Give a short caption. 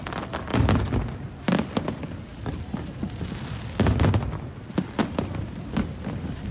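Aerial fireworks display: a continuous run of sharp bangs from bursting shells.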